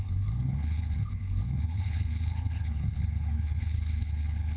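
Personal watercraft (WaveRunner) engine running steadily at low speed, a deep drone whose pitch wavers a little.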